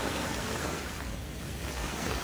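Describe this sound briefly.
Ocean surf: waves rushing in and washing out.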